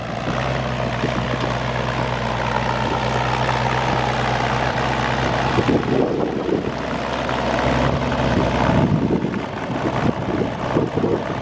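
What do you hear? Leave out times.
Oliver 1600 tractor's Waukesha six-cylinder gas engine running at a steady idle.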